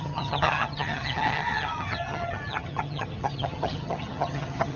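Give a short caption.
Gamecock roosters crowing again and again, several birds calling one after another and over each other, over a steady low rumble.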